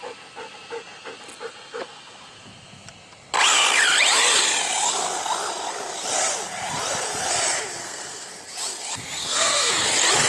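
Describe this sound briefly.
Arrma Typhon 6S RC truggy's brushless motor driving hard across dirt and grass, its whine sweeping up and down in pitch as it accelerates and slows, with tyres throwing dirt.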